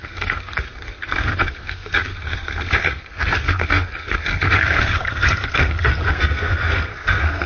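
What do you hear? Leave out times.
Kiteboard skimming over choppy water, heard through a board-mounted GoPro: a constant low wind rumble on the microphone with crackling spray and water slaps against the housing.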